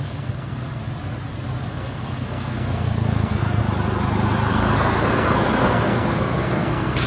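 Steady low rumble of road traffic that swells as a vehicle passes, loudest about two and a half to five and a half seconds in, then fades.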